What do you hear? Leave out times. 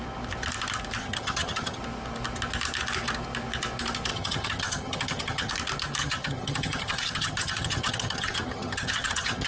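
Typing on a full-size mechanical keyboard with Cherry MX Brown switches.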